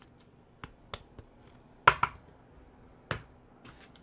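Trading cards and a plastic card holder being handled and set down on a wooden table: a few sharp clicks, the loudest a double click about one and a half seconds in, then a faint rustle near the end.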